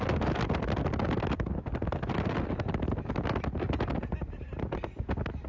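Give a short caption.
Wind buffeting a phone's microphone in a car: a loud, rough, continuous rumble full of irregular crackles.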